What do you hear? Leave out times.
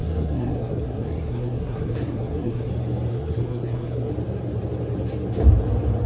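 Panasonic NA-F140B6 agitatorless top-loading washing machine running.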